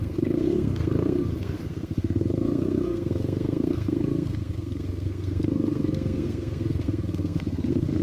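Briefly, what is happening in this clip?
Single-cylinder trail bike engine running at low speed on a muddy trail.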